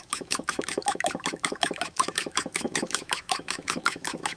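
Metal fork beating raw eggs in a bowl: quick, even strokes that tap against the bowl several times a second.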